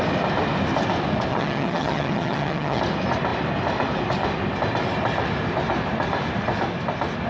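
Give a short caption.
Freight train of covered hopper wagons rolling past close by: a steady, loud rolling noise from the wagon wheels on the rails, with frequent clicks as the wheels cross the rail joints.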